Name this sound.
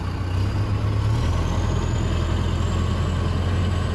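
backhoe engine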